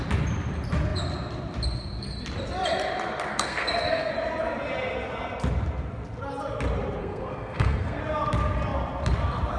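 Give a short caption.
Basketball being dribbled and bounced on a hardwood gym floor, a run of irregular thuds throughout, echoing in a large hall, with players' voices calling out.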